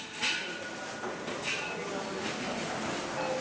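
Metal wire shopping trolley being pushed along a hard floor: a steady rolling rumble from its wheels with a few clattering rattles from the basket early on.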